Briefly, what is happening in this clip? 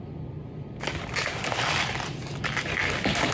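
Plastic bubble wrap crinkling and rustling as it is handled and pulled open.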